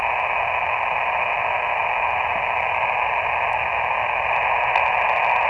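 Steady hiss of band noise from an Elecraft KX2 HF ham transceiver's receiver, with no station coming through: the operator is listening for a calling station to come back. The hiss gets slightly louder about four and a half seconds in.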